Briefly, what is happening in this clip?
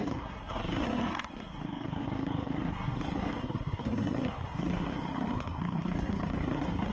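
KTM dirt bike engine running under way on a loose sandy trail, the revs rising and falling with the throttle.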